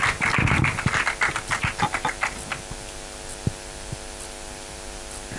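Scattered handclaps from a small audience, thinning out and dying away after about two seconds, then a faint steady hum.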